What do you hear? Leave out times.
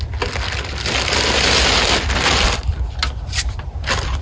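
Clear plastic packaging bag crinkling and rustling as it is handled and a small heater is pulled out of it, with a few sharp crackles.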